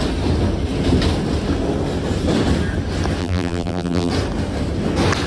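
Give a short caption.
R46 subway train running at speed across the Manhattan Bridge's open steel structure. A loud, steady rumble of wheels on rail, broken by irregular sharp clacks over rail joints.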